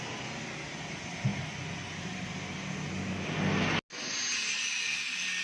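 A steady machine noise with a low hum, growing louder over about four seconds. It stops at a sudden cut, and an electric angle grinder starts running with a high whine against a steel exhaust pipe.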